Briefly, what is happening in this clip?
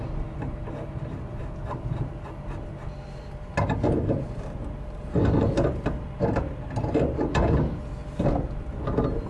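Pliers working a copper propane line's fitting and a brass cap being threaded on to cap off the line: scattered metallic clicks, knocks and scraping.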